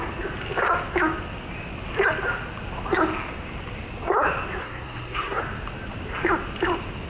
三角崙, 魚池鄉五城村, Taiwan - Frogs chirping
Ecological pool, In the pool, Frogs chirping, Bird sounds, Firefly habitat area
Zoom H2n MS+XY
Puli Township, 華龍巷164號, 19 April